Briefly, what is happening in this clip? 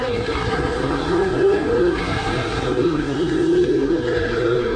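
Race motorcycle engine heard onboard at speed.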